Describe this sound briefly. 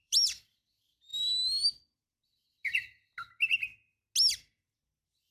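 Oriental magpie-robin calling: a falling whistle.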